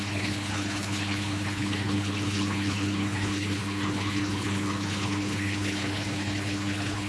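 Daewoo DWD-FT1013 front-loading washing machine in the cooldown and drain stage of a 95°C cotton cycle: a steady low electric hum with faint water noise, no change throughout.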